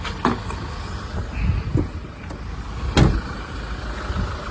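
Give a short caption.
Hyundai Grand Starex van engine idling steadily.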